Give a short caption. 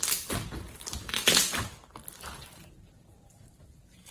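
Thick glossy slime being squeezed, kneaded and stretched by hands, making wet squelches with crisp clicks and pops.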